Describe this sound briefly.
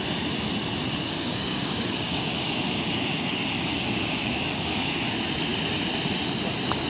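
Floodwater rushing over the stepped concrete face of an irrigation canal, a steady continuous noise.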